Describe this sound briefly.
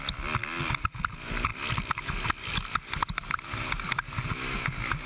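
Motocross dirt bike engine revving up and falling off again and again as it is ridden hard around a dirt track, heard close from a camera on the rider under a rough rush of wind and track noise.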